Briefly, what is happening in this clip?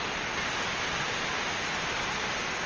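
A wide waterfall pouring onto boulders and the river rapids below it, making a steady, unbroken rush of falling and churning water.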